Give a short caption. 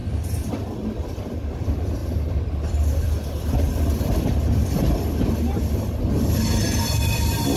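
Passenger train rolling slowly over curved track and points, heard from on board.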